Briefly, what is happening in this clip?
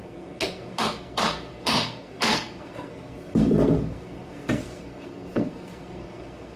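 Hammer tapping a bolt into a wooden handle.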